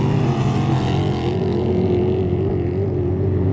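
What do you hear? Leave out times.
Racing hydroplane engines running flat out, a loud steady drone across the lake.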